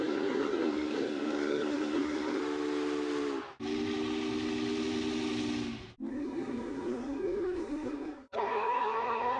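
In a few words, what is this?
train whistle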